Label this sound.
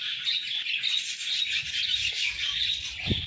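budgerigar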